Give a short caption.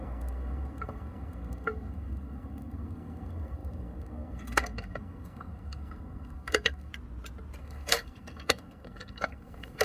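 Bassett-Lowke Enterprise live-steam model locomotive running on a test stand: a steady hiss of steam over the running gear, cut into several pieces.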